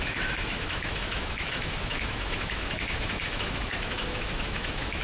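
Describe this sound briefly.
Fast typing on a Logitech G413 mechanical keyboard with Romer-G switches: a rapid, uneven run of key clicks over a steady hiss.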